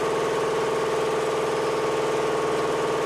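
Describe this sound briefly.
Engine idling steadily, a constant hum with a strong steady tone.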